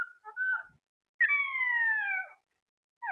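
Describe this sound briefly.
Alexandrine parakeets calling: short, sharp squawks that slide downward, in irregular clusters.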